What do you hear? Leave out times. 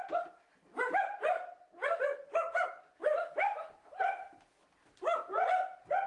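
Repeated dog-like barking.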